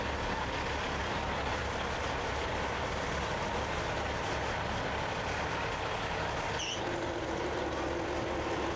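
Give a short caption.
Semi trucks' diesel engines running steadily, with truck air horns blowing: a long low horn note.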